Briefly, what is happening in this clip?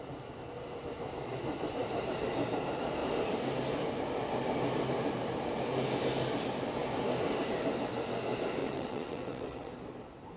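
E257-5500 series electric train passing through a station at speed without stopping, the running noise of its wheels and motors.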